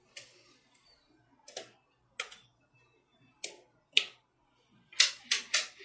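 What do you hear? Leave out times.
Small metal magnetic balls clicking and snapping together as they are set in place and pushed into rows.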